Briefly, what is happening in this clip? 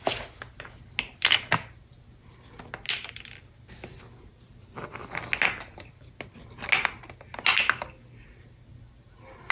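Freshly cast aluminum ingots knocked out of metal ingot molds with tongs: a series of sharp metallic clinks and knocks as molds and ingots hit the concrete and each other.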